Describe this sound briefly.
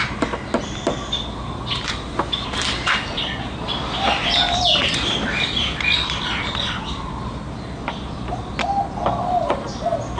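Scattered sharp clicks and taps of hand-tool work on a Vespa LX scooter's metal parts.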